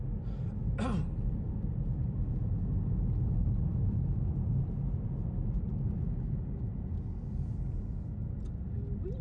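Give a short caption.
Steady low rumble of a car's tyres and road noise heard inside the cabin while driving downhill on a paved mountain road.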